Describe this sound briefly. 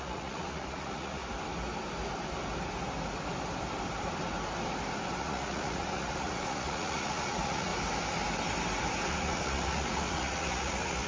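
Dortmund Stadtbahn N-type light-rail car, the N6C work car converted from N8C no. 142, running through an underground station. It makes a steady rail rumble and running noise.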